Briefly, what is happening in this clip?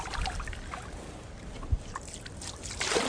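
Canoe paddle strokes in calm water.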